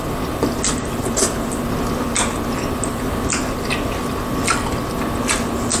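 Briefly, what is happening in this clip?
A person chewing a mouthful of baked mostaccioli pasta close to the microphone.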